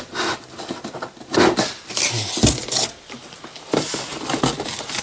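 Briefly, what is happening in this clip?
Cardboard boxes and packaging being handled: rustling, scraping and crinkling, with scattered clicks.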